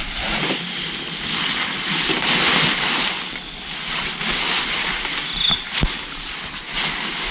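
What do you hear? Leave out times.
Leafy bamboo branches rustling and swishing as they are dragged over grass and piled onto a tarp shelter.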